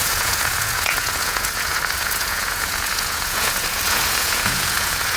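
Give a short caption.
Buckwheat pancakes frying in a hot pan on a wood stove: a steady sizzle.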